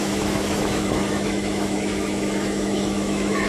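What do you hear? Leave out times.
Steady electrical hum.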